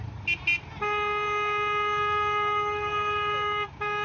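Horn of an Eicher cement mixer truck over its low engine rumble: two quick higher toots, then one long steady blast of about three seconds, then a short blast near the end.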